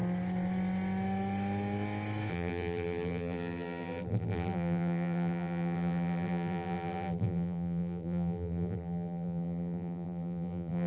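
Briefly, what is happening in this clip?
Car engine heard from inside the cabin while lapping a road course.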